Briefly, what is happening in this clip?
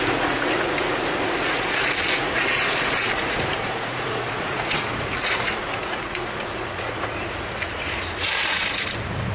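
Banana leaves rustling and crinkling in several short bursts.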